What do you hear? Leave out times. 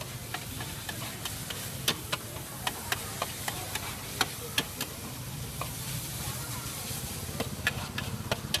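A metal spatula scraping and clacking irregularly against a large steel wok as noodles and bean sprouts are stir-fried, over a steady sizzle.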